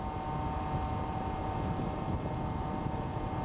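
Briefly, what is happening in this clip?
In-flight sound from an onboard camera on an Airfield Extreme Surfer 2400mm RC glider: airflow buffeting the microphone, with the steady whine of its electric motor and propeller running under power.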